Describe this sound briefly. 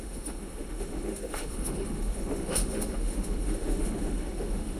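Vehicle driving along a road: a steady low rumble with road noise.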